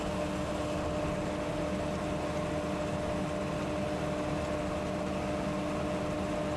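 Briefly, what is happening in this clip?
Skid steer loader running steadily under load, its engine and hydraulics driving a rotary soil loosener that spins in the ground and sprays dirt. A steady machine hum that holds one pitch, with a rushing noise over it.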